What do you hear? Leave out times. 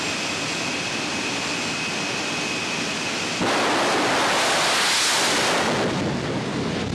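Jet engine of a Kenworth jet truck running loudly and steadily with a high, steady whine.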